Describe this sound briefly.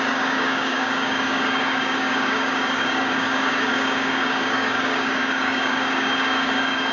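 850 W La Germania vacuum cleaner running steadily with a constant whine.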